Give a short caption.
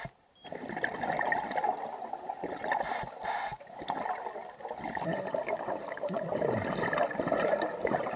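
A scuba diver breathing through a regulator underwater.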